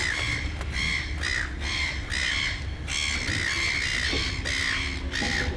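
Birds calling over and over, short squawks each rising and falling in pitch, about two or three a second without a break.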